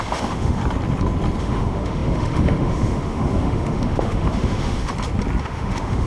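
Wind rushing over the microphone while a mountain bike rides fast down a rough dirt trail, its tyres rumbling over the ground and the bike rattling with scattered clicks over the bumps.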